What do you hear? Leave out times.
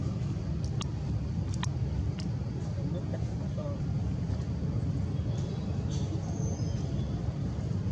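Steady low background rumble like distant traffic.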